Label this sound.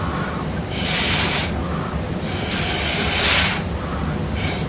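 blowing air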